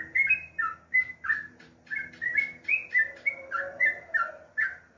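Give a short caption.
Caged yellow-vented bulbul (trucukan) singing.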